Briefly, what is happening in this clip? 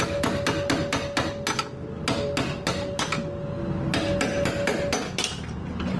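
Hand hammer striking a drift held against the rusted rear lower control arm bolt of a 2005 Jeep Grand Cherokee, driving the bolt out. A few separate blows come first.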